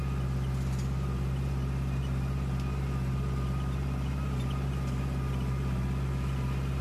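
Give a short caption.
Farm tractor's diesel engine running steadily while driving, heard from inside the cab, a constant low drone with a thin steady high whine over it.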